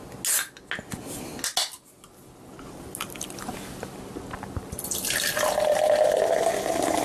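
A soda can is opened with a couple of sharp clicks and a crack of the pull tab. From about five seconds in, carbonated melon soda is poured from the can into a glass mug, splashing and fizzing as it fills.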